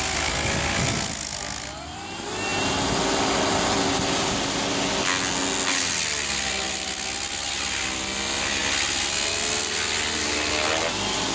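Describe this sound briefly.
Bandit self-propelled stump grinder running under load, its cutter wheel grinding into a log.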